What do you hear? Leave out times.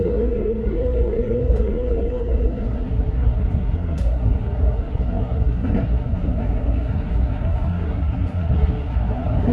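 Keikyu New 1000 series train's Siemens GTO VVVF inverter and traction motors whining under acceleration, heard from inside the car.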